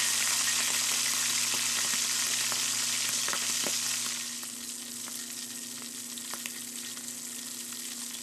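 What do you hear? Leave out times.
Adobo-cooked frog legs deep-frying in hot canola oil in a steel wok.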